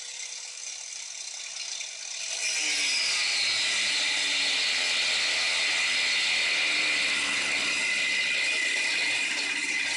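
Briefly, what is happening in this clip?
Handheld cut-off grinder cutting through a seized suspension bolt.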